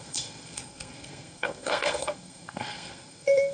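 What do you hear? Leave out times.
A ring of metal measuring spoons clinking and jangling, tapped against a food processor's bowl in a run of quick clicks.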